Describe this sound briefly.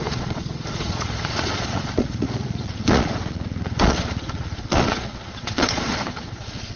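Machete chopping through jungle undergrowth.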